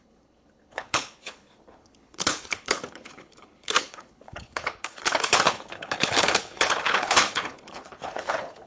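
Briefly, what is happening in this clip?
Hand cutting tool working along the edges of a battery pack's black plastic wrap, with scattered sharp clicks and scrapes.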